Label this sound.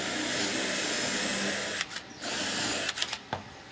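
power tool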